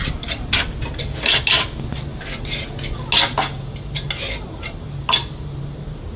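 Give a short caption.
Steel trowel scraping and clinking on the back of a ceramic wall tile as cement mortar is spread over it: irregular short scrapes with a few sharper clinks.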